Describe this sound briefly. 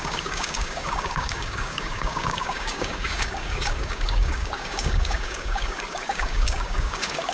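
Water trickling steadily.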